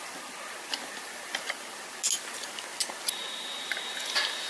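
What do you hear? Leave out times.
Typing on a compact keyboard with round low-profile keys: quick runs of light key clicks with short pauses.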